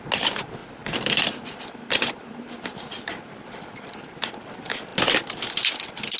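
Light plastic clicks and rattles of a toy Desert Eagle pistol being handled as toy cartridges are pushed into its magazine, with a quick run of louder clicks near the end.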